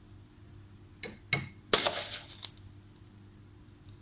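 A metal spoon clinks and taps against a plastic sugar tub and a glass jar while sugar is spooned in: a few short light clinks, the loudest about two seconds in.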